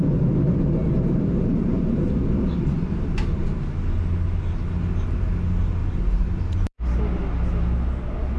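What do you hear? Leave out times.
Steady rumble of a regional train running along the track, heard from inside the carriage.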